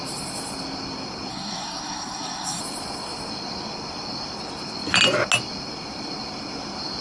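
A drinking glass is lifted off a table: a light knock, then a sharp glass clink about five and a half seconds in. Before it come a few soft rustles against a faint steady high hiss.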